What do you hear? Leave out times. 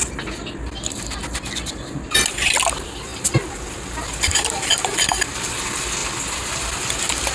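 Kitchen prep sounds: scattered clinks and taps of a metal spoon against a glass mixing bowl of beaten egg and a knife on a wooden chopping board.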